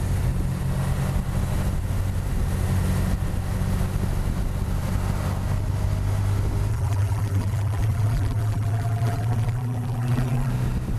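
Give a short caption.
Motorcycle engine running at road speed, heard from a camera mounted on the bike, with wind and road noise over it; the engine note rises a couple of times as it accelerates.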